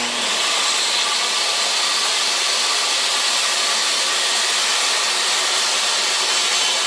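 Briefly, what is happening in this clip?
Portable jobsite table saw running at full speed in a steady whine while a thin trim panel is ripped.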